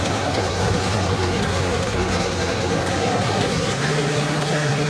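Diesel locomotive engine idling steadily, a constant low hum with a faint steady whine above it.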